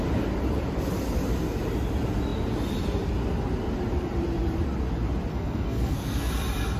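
New York City subway train running, a loud, steady rumble of wheels and motors on the track, with a brief higher-pitched noise about five and a half seconds in.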